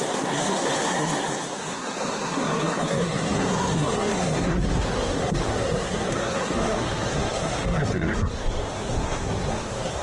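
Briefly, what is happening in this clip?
A small rocky stream rushing through a narrow rock channel, making a steady water noise.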